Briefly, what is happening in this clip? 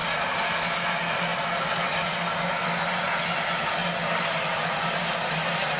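Standing Lancashire & Yorkshire Railway steam locomotive giving off a steady hiss with a low hum underneath, unchanging throughout.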